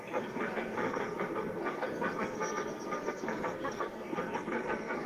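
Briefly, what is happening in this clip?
Added sound of a railway train passing: a steady rumble.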